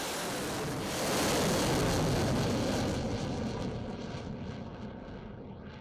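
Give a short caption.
Air defence missiles launching.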